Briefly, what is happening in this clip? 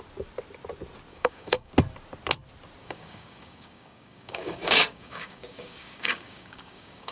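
Close handling sounds of cooking prep: clicks of a plastic container's lid clips.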